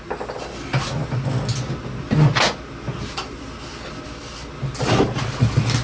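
Several separate knocks and clunks of hard parts and wooden table pieces being handled and shifted by hand, the loudest about two and a half seconds in and a small cluster near the end.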